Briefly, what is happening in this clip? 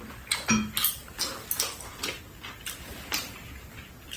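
Eating at the table: spoons and chopsticks clicking against ceramic bowls, mixed with chewing and mouth noises, in many short irregular clicks.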